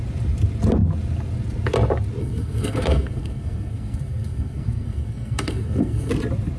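A handful of short, sharp clicks and knocks from kitchen utensils and containers being handled while sugar and salt are measured into a wok, over a steady low hum.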